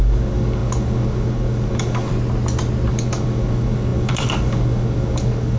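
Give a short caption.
Irregular computer mouse clicks and keyboard key presses, about five of them sharper than the rest, over the steady low hum of a computer fan.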